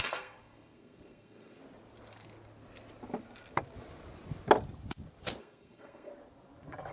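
A modified pre-1975 Crosman 760 pump air rifle fires once with a sharp crack, followed by a brief ring. A few seconds later come several knocks and clicks as the rifle is handled and laid on a wooden bench.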